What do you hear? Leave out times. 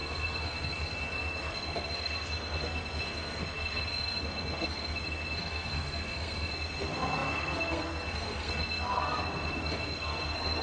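Passenger coaches of an arriving Indian Railways express rolling slowly past, with a steady high-pitched two-tone squeal from the running gear over a low rumble.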